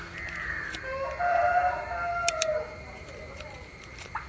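A rooster crowing once, a long crow of about three seconds that falls in pitch at the end.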